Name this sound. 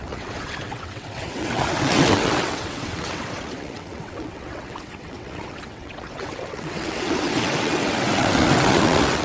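ocean waves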